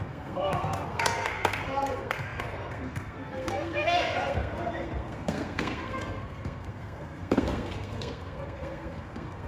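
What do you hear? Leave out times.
A futsal ball being kicked and bouncing on a gymnasium floor, a series of sharp thuds.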